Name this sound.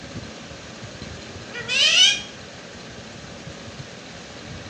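parakeet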